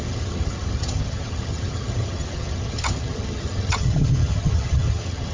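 A few sharp computer mouse clicks, one to two seconds apart, over faint room hiss. About four seconds in comes a low muffled rumble lasting about a second, the loudest sound here.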